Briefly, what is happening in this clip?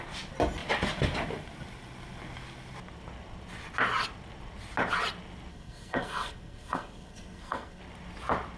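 Chef's knife chopping a tomato on a wooden cutting board.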